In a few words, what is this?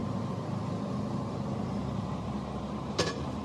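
factory machinery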